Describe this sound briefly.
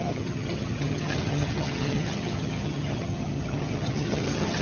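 Steady shoreline harbour noise: wind on the microphone and small waves washing against the rocks at the water's edge, with no distinct events.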